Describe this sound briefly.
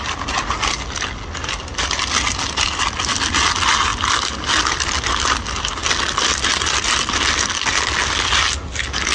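Stainless-steel Opinel knife slicing spring onion and fresh chilli on a small wooden chopping board: a dense, irregular run of crisp cuts and taps against the board.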